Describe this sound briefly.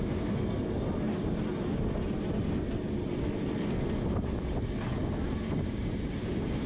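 Vintage Lisbon tram running along its rails, heard from on board at an open window: a steady rumble of the car and wheels on the track, mixed with wind rushing over the microphone.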